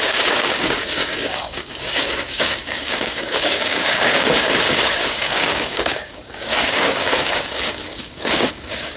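A thin plastic bag crinkling and rustling irregularly as it is handled, pressed shut and tied with a strip.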